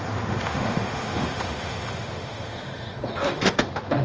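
Street ambience with a car rolling in: a steady hiss of tyres and engine. Near the end come a few sharp clicks and some short high chirps.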